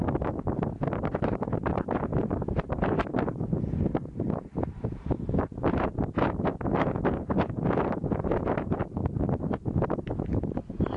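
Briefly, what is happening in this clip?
Wind blowing hard across the camera's microphone, a loud rushing noise that flickers quickly in gusts.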